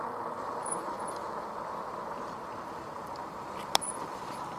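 Steady tyre and wind noise from an e-bike cruising over asphalt, with one sharp click about four seconds in.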